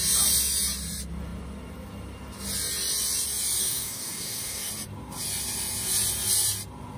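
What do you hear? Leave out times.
Bench buffing motor running with a steady hum while a steel hydraulic-jack tube is pressed against its spinning polishing wheel, giving a hissing rub.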